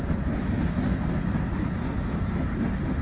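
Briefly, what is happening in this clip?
Freight cars of a long mixed freight train rolling past at speed.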